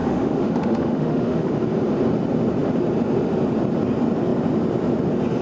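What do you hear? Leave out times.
Steady engine and airflow noise inside the cabin of a Boeing 737-200 climbing after takeoff, from its Pratt & Whitney JT8D turbofans under the wing.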